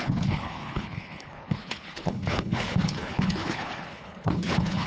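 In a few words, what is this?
rifle gunfire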